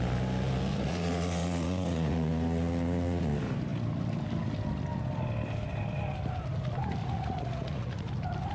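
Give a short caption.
ATV engine under throttle while it ploughs through deep muddy water.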